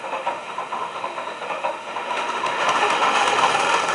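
Diesel engine sound of a Hornby Class 31 model locomotive, played by its Legomanbiffo DCC sound decoder through a small EM1 speaker. It has fast, even knocking and is thin, with no deep bass. About two and a half seconds in, the engine note gets louder and fuller as it comes up to running.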